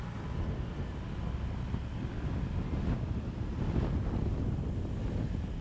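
Wind buffeting the microphone of a camera moving along a road: a heavy, uneven low rumble with a few short gusts.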